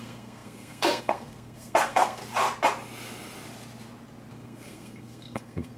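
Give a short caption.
A woman's short gagging coughs and spitting into a paper towel, muffled by the towel held at her mouth.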